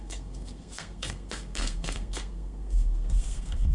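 A deck of tarot cards being shuffled by hand: a run of sharp card snaps, about three or four a second, then a few dull thumps near the end.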